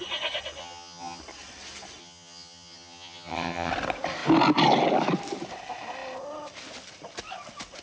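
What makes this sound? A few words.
leopard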